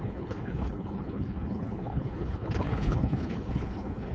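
Wind buffeting the microphone over choppy water lapping at a small boat, with a few short knocks and rattles from a lobster pot being handled about three seconds in.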